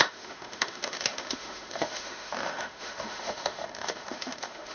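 Latex 260 modelling balloons creaking and rubbing as gloved hands press and straighten a finished balloon sculpture: a scatter of small irregular creaks and clicks, the sharpest shortly after the start.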